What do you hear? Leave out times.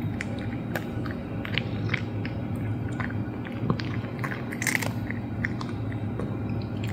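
A cat chewing crunchy Temptations treats: faint, irregular crisp crunches.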